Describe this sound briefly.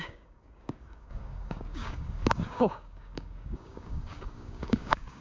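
Cricket net practice heard from the batter's end: a run of sharp, irregular knocks from the leather ball pitching on the artificial turf, meeting the bat and hitting the netting, with footsteps between deliveries.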